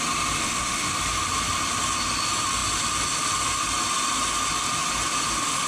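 Steady stream of flush water pouring from a radiator's lower outlet neck and splashing onto wet gravel while the radiator is flushed out with a garden hose.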